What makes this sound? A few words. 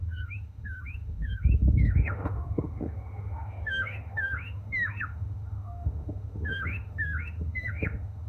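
cockatiel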